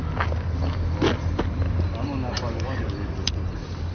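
Indistinct voices talking over a steady low rumble, with a few sharp clicks; the loudest click comes about three and a half seconds in.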